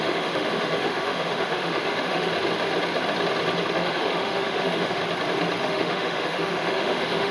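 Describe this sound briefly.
Water heating in a stainless steel pot with eggs in it, coming up toward the boil.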